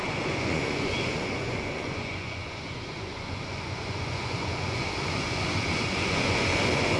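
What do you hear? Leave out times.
Wind rushing over an action camera's microphone during a parachute descent under canopy, swelling and easing in slow waves.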